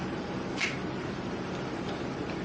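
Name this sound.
ruler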